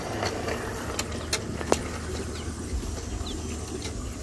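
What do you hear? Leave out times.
G-scale garden-railway train, a diesel locomotive pulling boxcars, rolling along brass track.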